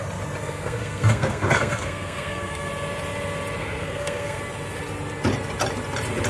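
Komatsu hydraulic excavator working: its diesel engine runs steadily, with a few sharp knocks and clanks from the machine about one to one and a half seconds in and again near the end.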